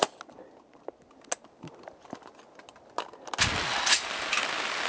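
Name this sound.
rifle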